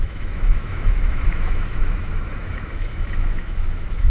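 Wind buffeting the microphone of a helmet-mounted camera on a moving mountain bike: a gusty, uneven low rumble with a fainter steady hiss above it.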